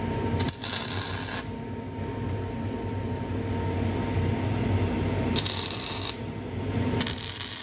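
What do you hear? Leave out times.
Metal lathe running.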